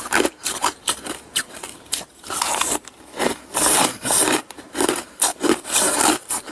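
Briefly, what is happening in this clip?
Crushed ice being crunched and chewed in the mouth, a dense, irregular run of crisp crackles, mixed with a metal spoon scraping through the ice in a clear plastic tub.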